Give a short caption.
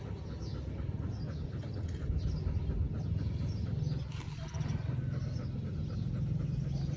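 Small birds chirping in the background, many short high calls, over a low steady rumble.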